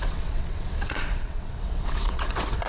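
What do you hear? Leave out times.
Steady low rumble of a cargo ship's machinery heard inside its accommodation.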